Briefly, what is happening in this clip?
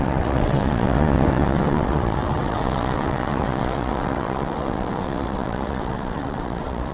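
Airbus A320-231's IAE V2500 turbofan engines at takeoff thrust: a loud jet roar with a whine as the airliner rolls down the runway past.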